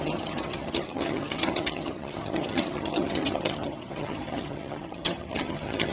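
Heavy hailstorm: hailstones pelting down, a dense steady rattle of countless sharp clicks, with one harder crack about four and a half seconds in.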